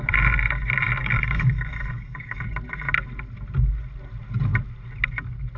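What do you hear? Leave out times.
Wind buffeting the microphone and water rushing along the hull of a J/24 keelboat under sail, with scattered sharp clicks and knocks.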